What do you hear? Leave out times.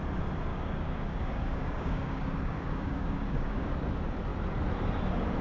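KTM Duke 250's single-cylinder engine running while riding in traffic, buried under heavy wind noise on the helmet-mounted microphone.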